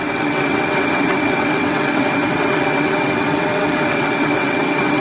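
Electric mixer grinder (mixie) running at a steady speed, grinding tomatoes, herbs and spices into a purée, with a constant high motor whine over the grinding noise.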